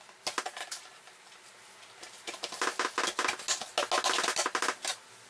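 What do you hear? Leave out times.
Hands pressing, slapping and folding oiled dough on a wooden tabletop: scattered soft taps and pats.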